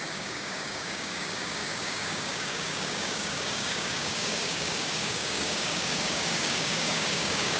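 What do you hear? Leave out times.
A small mountain waterfall rushing steadily over rock.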